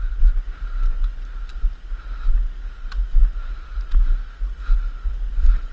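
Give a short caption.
Footsteps crunching through patchy snow and forest litter at a walking pace, over a constant low rumble of wind and movement on a GoPro's microphone.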